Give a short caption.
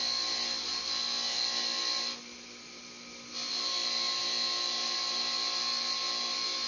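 Bench grinder running with a steady motor hum, while small brass carburettor parts (the main jet and the emulsion tube) are pressed against the spinning wheel again and again to clean them.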